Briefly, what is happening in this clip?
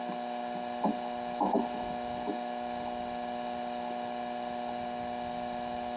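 Steady electrical hum made of several held tones, broken by a few short knocks.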